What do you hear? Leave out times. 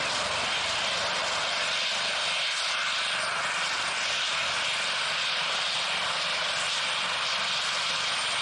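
Airbus H225M Super Cougar helicopter running on the ground with main and tail rotors turning, its twin turboshaft engines giving a steady high whine over the rotor noise.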